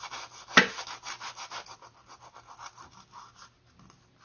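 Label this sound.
knife cutting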